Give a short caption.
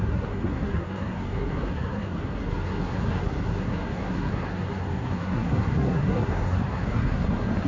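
Tractor's diesel engine running steadily under load as it pulls a rotary tiller through a flooded rice paddy, puddling the mud.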